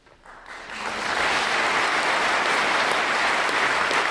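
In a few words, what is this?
audience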